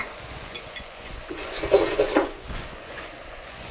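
Short bout of clattering and scraping from cauliflower florets being moved about in a stainless steel saucepan, about two seconds in, with a small click at the start.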